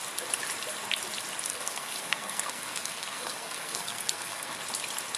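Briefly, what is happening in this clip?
Steady rain falling on a hard surface, with many single drops ticking through the hiss.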